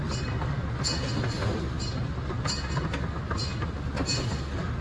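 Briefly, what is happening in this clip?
Miniature zoo train running along its track, heard from aboard.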